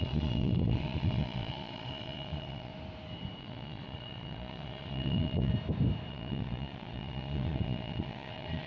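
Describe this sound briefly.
Jet airliner engines across the airfield: a steady engine whine from a Bombardier CRJ-1000 on the runway.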